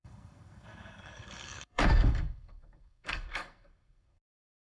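A heavy thud about two seconds in, followed a second later by two quick lighter knocks, then silence.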